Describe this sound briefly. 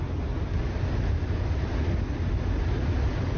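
Steady low rumble on the open deck of a large passenger ship under way: wind on the microphone mixed with the ship's running noise.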